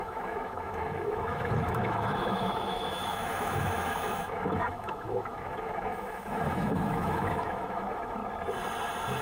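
Underwater recording of a scuba diver's regulator breathing: a high hiss that comes and goes every three to four seconds, with gurgling and a few faint knocks between.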